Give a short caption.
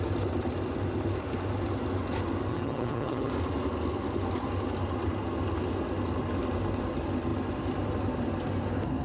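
Steady drone of workshop machinery running.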